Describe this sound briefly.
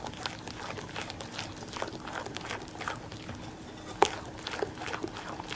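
A kitchen utensil tapping and scraping against a mixing bowl as batter is stirred by hand.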